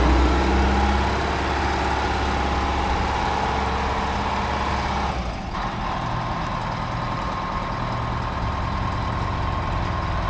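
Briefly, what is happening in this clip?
M1070 8x8 heavy equipment transporter's diesel engine pulling the truck away.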